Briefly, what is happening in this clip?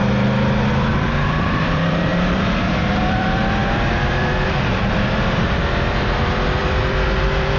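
Yamaha FZ-10's crossplane inline-four engine pulling the motorcycle up through the gears.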